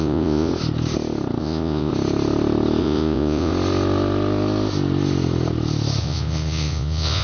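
Honda Grom's 125 cc single-cylinder engine pulling hard along a dirt trail. Its pitch rises steadily for a few seconds, then drops sharply about four and a half seconds in and runs lower and steadier.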